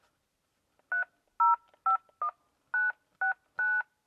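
Keypad tones of an old cellular car phone handset as its number keys are pressed: about seven short two-note beeps in an uneven run, starting about a second in.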